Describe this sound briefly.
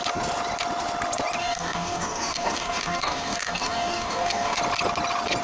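Kitchen knife slicing garlic, onion and green chilies on a plastic cutting board: irregular sharp taps of the blade on the board.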